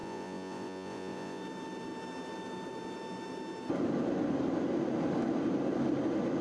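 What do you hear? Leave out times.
Steady cabin drone of a C-130's four turboprop engines in flight.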